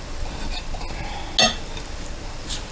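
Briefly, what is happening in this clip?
A knife and spatula clinking and scraping against a ceramic plate as a pancake is cut into pieces and lifted apart.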